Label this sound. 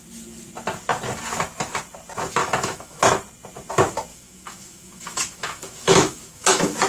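clicks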